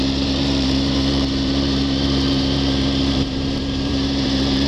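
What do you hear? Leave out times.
ATV engine running at a steady cruising speed along a dirt trail, its pitch stepping up slightly a couple of times, under a steady rushing hiss, with a few brief thuds from bumps.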